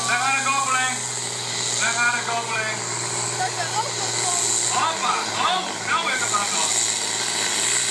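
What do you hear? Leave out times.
Red International farm tractor's diesel engine running flat out under full load as it drags a weight sled.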